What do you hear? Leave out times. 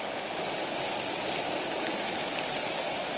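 Chicken thighs and onions frying in a camping pot, a steady sizzle with scattered crackles and pops.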